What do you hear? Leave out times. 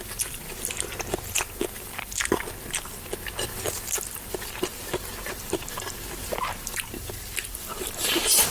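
Close-miked chewing of crispy fried chicken and rice, with many small wet mouth clicks.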